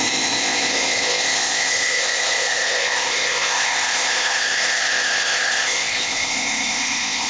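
Cordless drill boring a pilot hole into the end of a solid oak dowel rod, the motor running steadily with its pitch sagging slightly as the bit bites, then stopping abruptly near the end.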